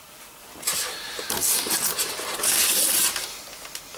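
Rustling and scraping of packaging being handled, in a few short bursts with the loudest about three seconds in, as the radio-control transmitter is lifted out of its polystyrene packing.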